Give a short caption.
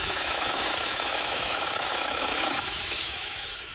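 TOMYVIC 6-inch cordless battery mini electric chainsaw starting abruptly and running with a steady whine.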